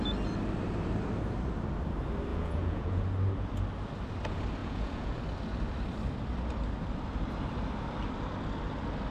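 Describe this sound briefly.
Road traffic heard from a bicycle in city streets.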